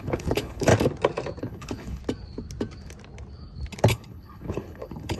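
Footsteps on a concrete floor with scattered knocks and light metallic rattles, irregular rather than steady, the sharpest knocks about a second in, about four seconds in and near the end.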